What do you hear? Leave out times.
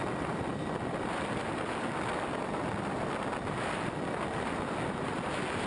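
Wind rushing over the onboard camera microphone of an EPP-FPV foam RC plane in flight, mixed with the steady running of its electric motor and propeller. A faint thin whine steps up and down in pitch a few times.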